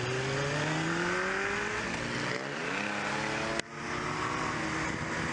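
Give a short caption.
Motorcycle engine accelerating hard through the gears.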